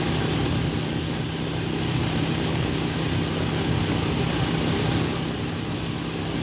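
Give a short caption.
Motorcycle engine running steadily while riding at speed, with wind and road noise rushing over the microphone.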